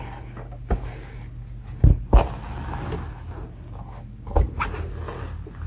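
Jacob wool being pulled across and off the wire teeth of a hand carder: a faint scratchy rustle with a few light knocks, the loudest pair about two seconds in.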